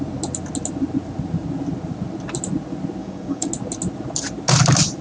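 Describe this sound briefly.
Typing on a computer keyboard: a few faint scattered key clicks.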